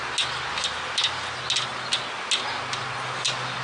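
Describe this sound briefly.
A string of sharp, irregular metallic clicks as spring retaining clips are worked off the wheel studs of a rear brake disc by hand.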